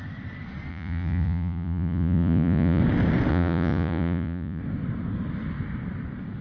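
Jet aircraft flying past: a loud rumble that builds to a peak about two and a half seconds in and then slowly fades away, with a thin high whine that dies out about a second in.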